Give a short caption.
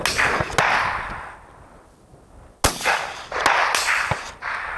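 Rifle shots.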